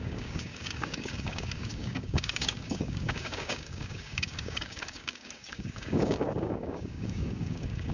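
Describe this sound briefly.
Mountain bike ridden over sandstone slickrock and dirt singletrack: the tyres rumble over the rock, with frequent knocks and rattles from the bike as it hits bumps, and some wind on the microphone.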